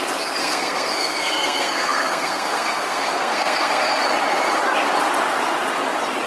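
Steady outdoor background noise with faint, short high bird chirps. A broad noisy swell rises and falls about four to five seconds in. No yowling is heard from the grappling cats.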